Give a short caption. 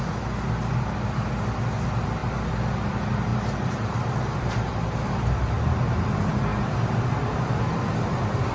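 Inside an MTR M-Train electric multiple unit with its doors shut: a steady low rumble while it stands at the platform.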